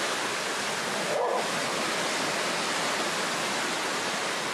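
A dog barks once, briefly, a little under one and a half seconds in, over a steady hiss.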